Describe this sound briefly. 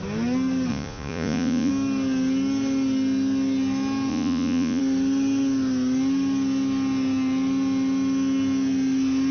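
Snowmobile engine running under changing throttle.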